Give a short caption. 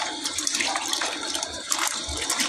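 A block of compressed white sand crumbling in the hands, dry sand running and spilling into a plastic bucket in irregular crunches and rushes of grains.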